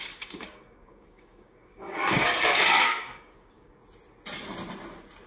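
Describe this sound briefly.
Dry pet food being scooped from a bin into a stainless steel bowl: kibble rattling against the metal bowl in a series of separate clattering bursts.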